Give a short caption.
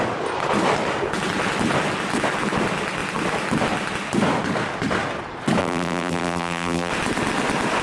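Sustained blank gunfire from a mock battle: rapid machine-gun bursts mixed with rifle shots.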